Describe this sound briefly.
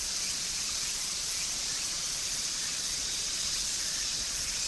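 Steady outdoor ambience: an even high hiss with faint scattered ticks, and no bird call standing out.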